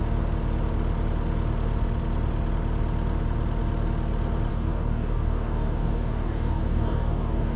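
Caterpillar compact track loader's diesel engine idling steadily, an even low hum.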